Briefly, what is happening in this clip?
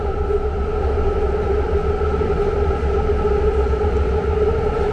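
Interior of a BART Fleet of the Future train car in motion: a loud, steady low rumble with a sustained whine of two high tones.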